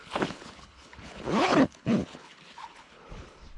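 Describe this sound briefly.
Rustling handling noise of clothing and dry leaf litter.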